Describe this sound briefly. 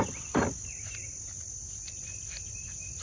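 Steady high-pitched chorus of crickets or other insects.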